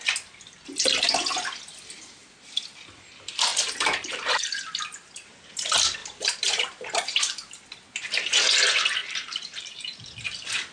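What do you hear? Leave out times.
Water splashing and sloshing in grey plastic crates as gloved hands work in it, with small knocks against the crates.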